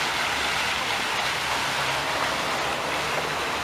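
Garden fountain splashing steadily, an even rushing hiss of falling water.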